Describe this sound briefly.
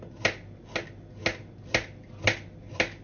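Knife chopping carrots on a cutting board.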